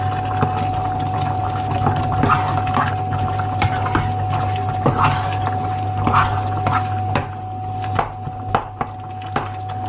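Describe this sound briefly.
Thick creamy chicken and mushroom sauce in a nonstick frying pan being stirred with a plastic spatula as curry sauce from a foil pouch is added, giving wet, liquid sounds with scattered clicks and light scrapes.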